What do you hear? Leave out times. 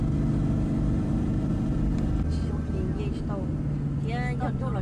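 Car engine and road noise heard from inside the cabin while driving.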